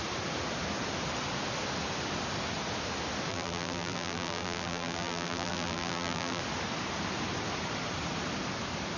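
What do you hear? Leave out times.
Mountain stream rushing over rocks as white water, a steady hiss without a break.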